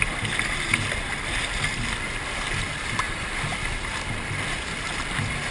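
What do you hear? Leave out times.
A dragon boat under way, paddles dipping and splashing and water rushing along the hull.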